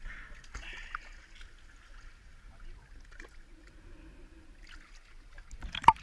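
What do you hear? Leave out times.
Seawater sloshing and dripping against an inflatable boat's hull as a large fish is hauled up over the side tube.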